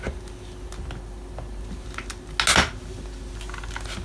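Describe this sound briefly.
Track spike shoes pressing and grinding on a plastic calculator.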